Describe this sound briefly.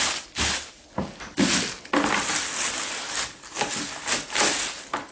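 Plastic packaging wrap crinkling and rustling in irregular bursts as a plastic spin-mop bucket is handled and unwrapped, with occasional light knocks of hard plastic.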